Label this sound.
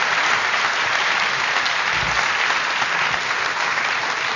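applause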